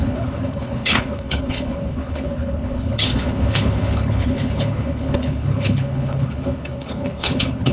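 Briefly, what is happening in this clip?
Scattered sharp metallic clicks and clinks of metal parts and tools being handled while spacer rings are fitted onto a motorcycle's rear wheel axle, over a faint steady hum.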